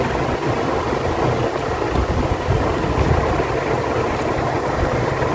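Steady low rumbling background noise with no speech and no distinct events.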